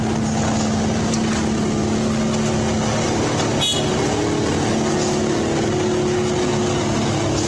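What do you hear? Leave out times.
Diesel engines of loaded Hino 500 trucks running as the trucks pass close by, a steady drone of engine tones over tyre and road noise.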